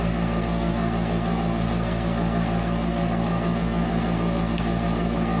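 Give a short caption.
Small airbrush compressor running with a steady hum as the airbrush sprays water-based makeup through a stencil.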